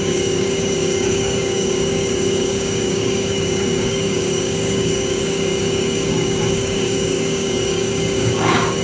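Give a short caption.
Haas TM2 toolroom mill's spindle running at a steady 4000 rpm, a steady hum with a faint high whine.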